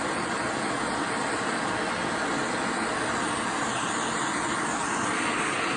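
Handheld torch on a MAP-Pro gas cylinder burning with a steady flame noise as it heats a cast aluminum part for brazing.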